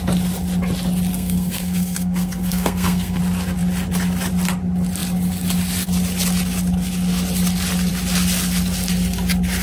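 Soft rustling and crinkling of a disposable diaper being unfolded and rolled up by hand, with a few light ticks, over a steady low hum.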